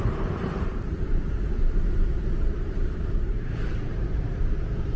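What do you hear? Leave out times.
Steady engine and road rumble of a moving vehicle, heard from inside the cab.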